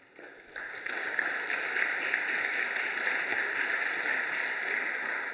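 Audience applauding, starting about half a second in and holding steady.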